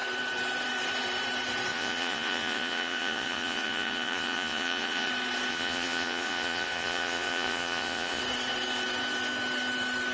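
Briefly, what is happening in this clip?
Four-axis stone CNC router running: a steady high spindle whine over a constant hiss of noise, with a lower hum beneath, all at an even level.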